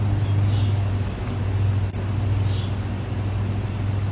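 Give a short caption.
Small songbirds calling.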